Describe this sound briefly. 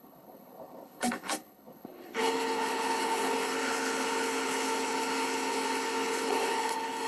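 A series of sharp metallic clicks and clacks as steel plates are handled and marked with a spring-loaded automatic centre punch.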